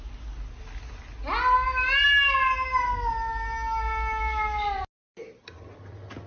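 A cat's single long, drawn-out meow, lasting about three and a half seconds, rising quickly in pitch and then slowly falling.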